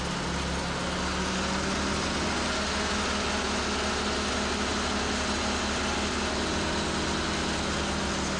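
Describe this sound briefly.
Bandit wood chipper's engine running steadily with a loud low hum.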